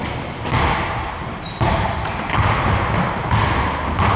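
A basketball bouncing on a gym floor, five bounces roughly a second apart, with a short high squeak near the start.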